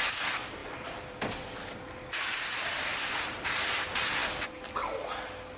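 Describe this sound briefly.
Trigger spray wand on a hose spraying liquid onto a car's door window glass in several short hissing bursts.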